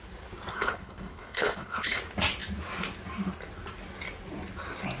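A dog chewing and crunching on a raw duck carcass: irregular wet bites and cracks of bone, the loudest about one and a half to two and a half seconds in.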